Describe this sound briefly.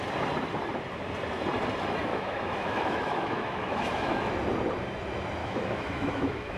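Container freight train passing close by: a steady rumble and clatter of wagon wheels on the rails, with a few sharper knocks along the way.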